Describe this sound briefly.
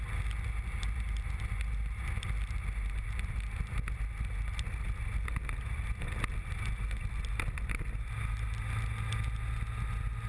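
Honda VFR750's V4 engine running steadily as the motorcycle rides at speed, with wind buffeting the microphone.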